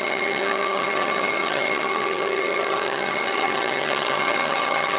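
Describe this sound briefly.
Hydraulic machine test rig running steadily: a motor-driven pump or turbine giving a loud, even machine noise with a steady multi-tone whine.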